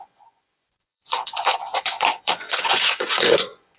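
Ribbon spool being handled and ribbon pulled off it: a quick run of clicks and rustles that starts a little over a second in and stops just before the end.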